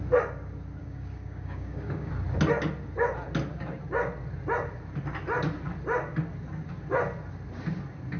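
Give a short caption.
A dog barking repeatedly.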